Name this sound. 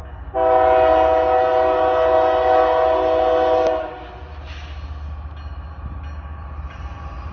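freight train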